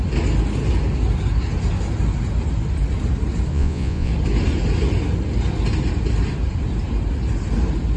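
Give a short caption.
Freight cars of a long manifest train rolling through a grade crossing: a steady, loud, low rumble of steel wheels on the rails.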